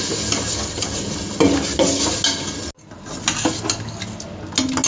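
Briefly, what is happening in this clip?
Steel ladle stirring thick curry in a steel pot, clinking and scraping against the sides several times.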